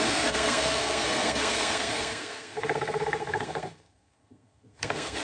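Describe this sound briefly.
Hand-cranked drum carder being turned.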